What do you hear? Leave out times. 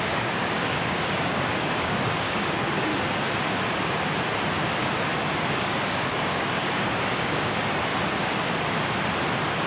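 Steady, even rush of fast-flowing river water at a dam, a constant wash of noise with no break.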